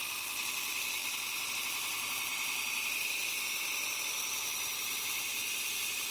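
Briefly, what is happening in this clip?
Robert Sorby ProEdge belt sharpener grinding a plane iron held in its jig against the abrasive belt: a steady, high grinding hiss over the running motor.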